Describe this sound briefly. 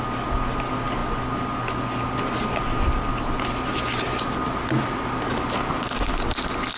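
Foil trading-card pack wrappers crinkling and rustling as hockey card packs are handled.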